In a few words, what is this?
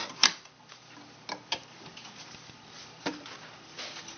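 sewing machine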